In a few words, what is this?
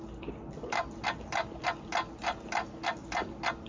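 clicks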